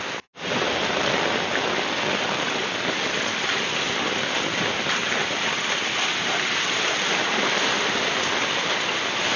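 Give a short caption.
Heavy rain falling steadily, mixed with the rush of muddy floodwater pouring along a lane.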